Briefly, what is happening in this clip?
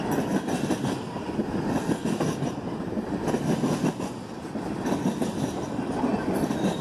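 Steel wheels of a long train of railroad tank cars rolling past on the rails.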